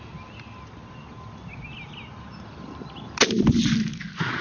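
A single turkey shotgun blast about three and a half seconds in, followed by a rolling echo and the hit gobbler's wings flapping in dry corn stubble. Faint songbird chirps come before the shot.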